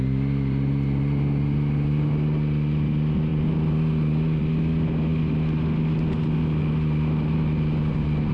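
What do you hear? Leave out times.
2023 Yamaha MT-09's 889 cc inline three-cylinder engine pulling away.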